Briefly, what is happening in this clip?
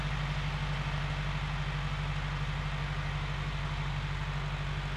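John Deere tractor's diesel engine running steadily under load while pulling a stubble plough, a constant low drone that fades gradually as the tractor moves away.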